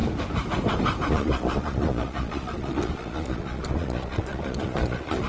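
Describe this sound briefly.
Heritage train carriages running along the line with a steady rolling rumble and rapid rail clicks.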